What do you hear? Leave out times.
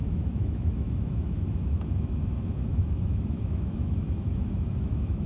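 Steady low rumble inside an airliner's cabin, the engines and the air rushing past the fuselage heard from a window seat as the plane descends toward landing.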